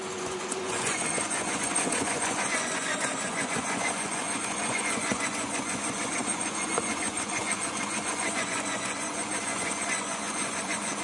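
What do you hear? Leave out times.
Parkside PWH 2800 B2 electric roller shredder running with a steady motor whine.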